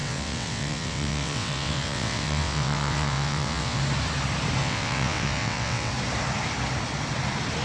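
Car engine idling, a steady low hum that grows a little stronger a few seconds in.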